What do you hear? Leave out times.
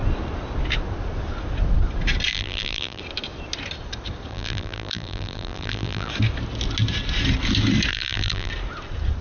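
A folding hand saw cutting a dead branch for firewood.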